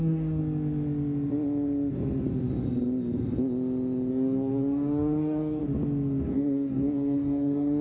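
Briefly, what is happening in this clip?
Triumph Street Triple 675's inline three-cylinder engine through an Arrow 3-2 exhaust with dB-killer, heard from the rider's seat while riding.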